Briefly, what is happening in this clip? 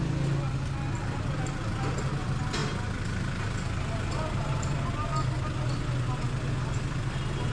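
A motor vehicle engine running steadily at idle, a continuous low hum, with people talking over it in the latter part.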